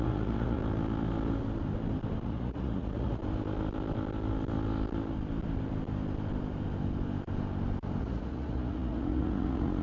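Motorcycle engine running under way at road speed, its exhaust note from a stock silencer that has been cut down. The pitch rises and falls a little with the throttle.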